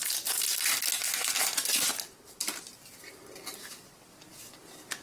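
Foil trading-card booster wrapper crinkling as the cards are pulled out of it, for about two seconds, then a couple of faint taps.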